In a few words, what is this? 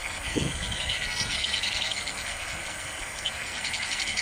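whistling duck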